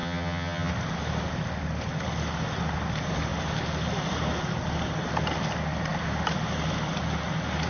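A boat engine's steady low drone over wind and water noise, with a few faint clicks.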